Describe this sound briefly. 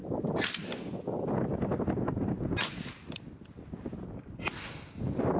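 Shotgun fired repeatedly at flying birds.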